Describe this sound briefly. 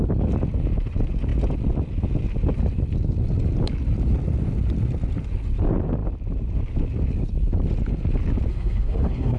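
Downhill mountain bike descending a rough dirt and gravel singletrail: tyres crunching over stones, with the chain and suspension clattering in many short knocks over the bumps. Heavy wind buffeting on the microphone runs under it all.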